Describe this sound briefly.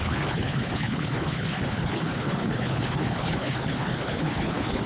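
Steady rushing outdoor background noise.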